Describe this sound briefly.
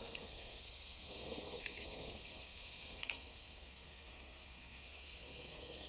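Steady high-pitched chorus of insects.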